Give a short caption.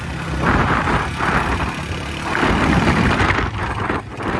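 Motorcycle engine running under way on a dirt road, with wind and road noise.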